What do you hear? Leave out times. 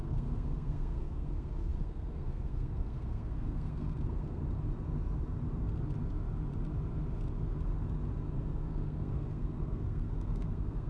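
Steady engine and tyre-on-road rumble heard from inside a moving car's cabin, the engine note shifting slightly as the car drives on.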